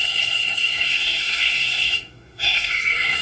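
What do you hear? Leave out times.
Cat yowling: three long, drawn-out calls, each sliding slightly down in pitch.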